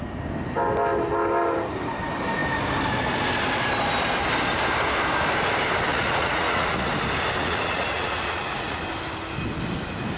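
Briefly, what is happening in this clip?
Amtrak passenger train with a GE P42DC diesel locomotive passing at speed.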